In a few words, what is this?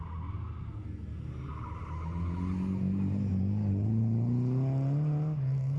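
car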